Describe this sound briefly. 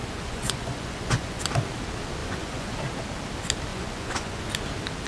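Small fly-tying scissors snipping egg yarn: faint, irregular clicks, about ten of them, as a Glo Bug egg fly is trimmed round.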